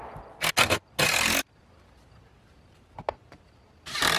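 Two short bursts of a cordless power driver, about half a second each, driving screws into wooden door trim, with a few sharp knocks of wood and tool between them.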